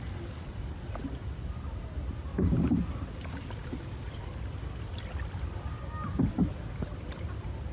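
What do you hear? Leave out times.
A small hand-propelled boat moving through shallow floodwater.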